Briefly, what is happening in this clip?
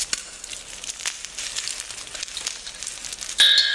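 Gym chalk blocks being squeezed and crushed by hand into crumbs and powder: a continuous dry crunching and crackling of many small breaks.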